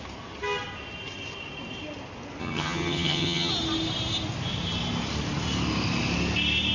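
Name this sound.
traffic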